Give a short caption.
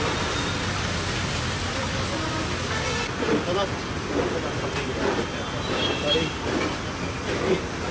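Water sizzling on a hot flat-top dosa griddle as it is splashed on and spread, a steady hiss with steam, with a few sharp clicks of the metal pot and utensil.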